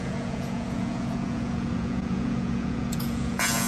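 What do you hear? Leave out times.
AC TIG welding arc on thin 1/16-inch aluminum from a Titanium TIG 200. After a low hum.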